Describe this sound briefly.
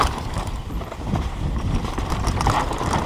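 Mountain bike descending a dry dirt trail, heard from a camera riding with the bike: rolling tyre noise on loose dirt, rattles and knocks from bumps, and rushing wind on the microphone.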